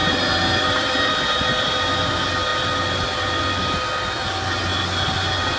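Arm-mounted silt pump and the machine powering it running steadily while pumping ditch silt, a constant drone with held higher tones over it.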